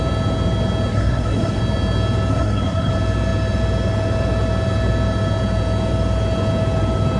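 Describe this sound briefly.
Helicopter in flight heard from inside the cabin: a steady low rotor and engine drone with a constant high whine over it.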